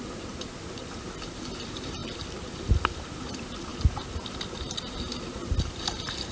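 Small waves lapping and splashing close to the microphone, with scattered small drips and a few dull low thumps, about three seconds in, four seconds in and near the end.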